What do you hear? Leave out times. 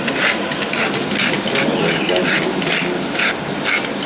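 Wooden pepper mill grinding black peppercorns: a run of irregular, scratchy clicks from the turning grinder.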